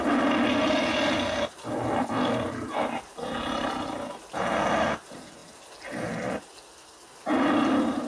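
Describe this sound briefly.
A recorded tiger roar played through the loudspeaker of a fixed wildlife-deterrent unit.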